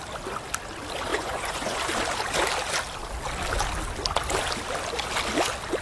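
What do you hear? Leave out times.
River water lapping and splashing in small waves: a steady wash of water broken by irregular little splashes.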